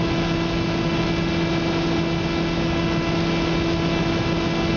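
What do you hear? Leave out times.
Brushless electric motor and 10x7 propeller of a 1.8 m foam FPV plane, heard from the camera on board, holding one steady pitch under a rush of wind noise.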